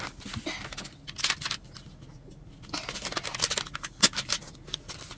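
Clear plastic bag rustling and crinkling as it is handled, with scattered sharp clicks and taps.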